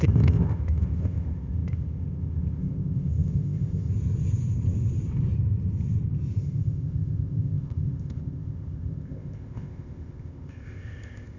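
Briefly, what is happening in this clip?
Car driving slowly through town streets, heard from inside the cabin.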